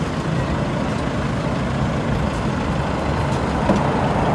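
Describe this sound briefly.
Road traffic noise: a steady hum of passing vehicles.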